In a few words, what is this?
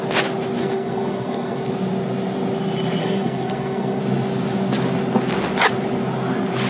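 hum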